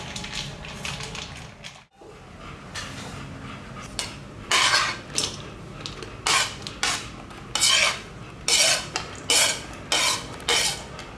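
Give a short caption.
A metal spoon clinking and scraping against stainless-steel bowls as dry kibble and meat chunks are spooned in. It comes as a string of sharp clinks.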